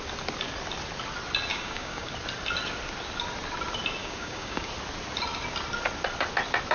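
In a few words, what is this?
tapping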